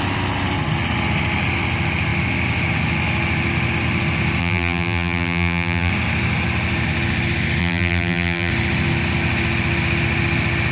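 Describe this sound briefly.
John Deere 6140R tractor engine running steadily as the tractor pulls a heavily loaded potato trailer through deep mud.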